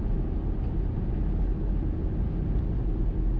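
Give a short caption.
A car driving steadily along a road: an even, low rumble of engine and tyre noise.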